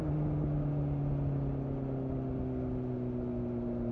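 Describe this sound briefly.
2015 Kawasaki Z800's inline-four engine through an Akrapovic exhaust, heard from the rider's seat on the road.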